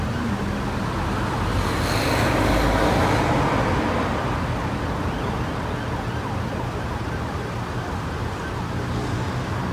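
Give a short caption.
Steady road traffic with an emergency-vehicle siren wailing, its pitch rising and falling slowly over and over.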